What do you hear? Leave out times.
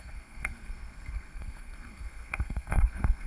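Mountain bike riding over a rough dirt and stony trail: tyres crunching on loose stones, with frequent sharp, irregular knocks and rattles from the jolting bike, over a low rumble.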